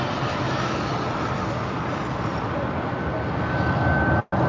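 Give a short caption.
Boeing 737 jet engines during the takeoff roll.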